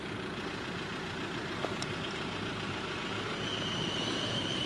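South Western Railway Class 444 electric train approaching the level crossing: a rumble that grows steadily louder, with a steady high-pitched tone coming in near the end.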